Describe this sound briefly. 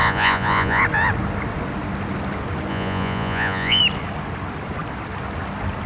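A bird calling a long series of harsh repeated notes.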